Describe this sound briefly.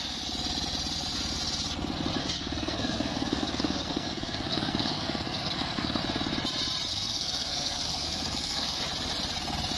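Homemade circular saw bench ripping a timber plank lengthwise, the blade running steadily through the wood with a high-pitched cutting whine.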